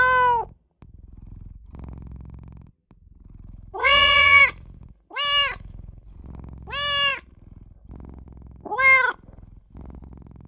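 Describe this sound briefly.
A kitten meowing repeatedly: about a dozen short, high-pitched calls at irregular gaps, the plaintive crying of a young kitten calling for its mother or owner.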